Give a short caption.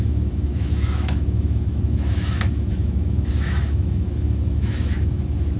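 Wooden pencil drawing lines on paper.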